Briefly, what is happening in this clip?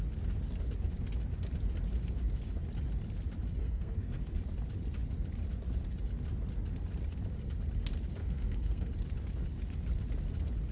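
Fire burning with a steady low rumble and a few sharp crackles.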